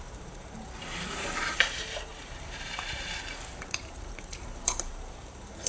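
Metal knife and fork clicking and scraping against a plate while a pancake is cut, with a few sharp clicks spread through and soft scraping between them.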